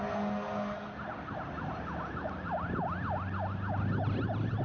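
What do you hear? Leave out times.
Fire truck sirens on several responding trucks in turn.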